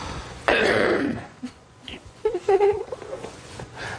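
A man's stifled laughter: a loud rush of breath about a second in, then short, broken, high-pitched giggles near the end.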